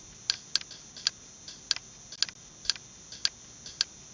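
A faint series of about ten short, sharp clicks, roughly two a second and slightly uneven, as a media-player menu is stepped through one item at a time.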